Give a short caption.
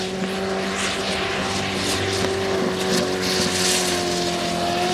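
Jet sprint boat engine running hard at high revs.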